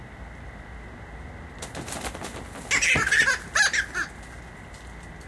Close-by recording of bats settling into trees late at night, with the sounds of cars and cicadas in the background.
Recorded using a BP4025 microphone and ZOOM F6 floating-point recorder.